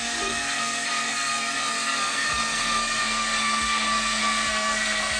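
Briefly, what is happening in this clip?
Performance Power PSD36C-LI 3.6 V cordless screwdriver running under load as it drives a 3x45 mm wood screw into softwood.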